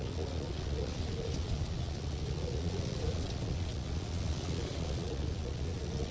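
Heavy squall rain falling steadily as an even hiss, which thickens right at the start, over a low rumble.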